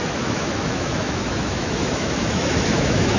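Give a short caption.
Mediterranean waves breaking and washing up on a beach.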